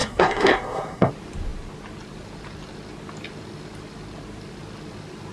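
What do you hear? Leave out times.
A metal kitchen utensil clattering on a hard chopping board.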